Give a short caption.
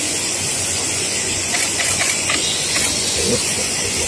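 Steady high-pitched outdoor hiss.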